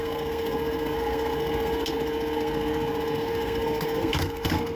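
Juki LBH-761 lockstitch buttonholing machine sewing a test buttonhole at speed after the bartack was shortened: a fast, even stitching rattle over the machine motor's steady hum. Two sharp knocks come close together near the end.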